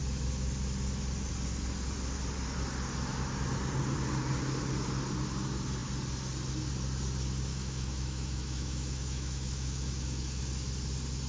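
Mitsubishi L200 pickup's diesel engine idling steadily, with a constant hiss over it.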